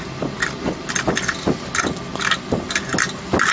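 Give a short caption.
Metal kitchen tongs clicking and scraping against an air fryer's wire grill basket and a plate as cooked chicken kebab pieces are picked out one by one: a long run of irregular light metal clinks.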